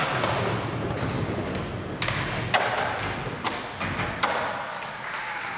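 Skateboard wheels rolling over a smooth concrete floor, broken by several sharp clacks of boards popping and landing, the loudest about two and a half seconds in.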